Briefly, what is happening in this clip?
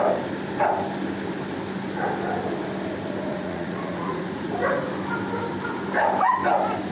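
Dogs barking and yipping in a shelter kennel block, in repeated bouts of short barks with quieter gaps between, over a steady low hum.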